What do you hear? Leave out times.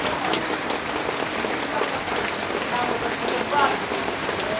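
Steady rain falling on corrugated metal roofing.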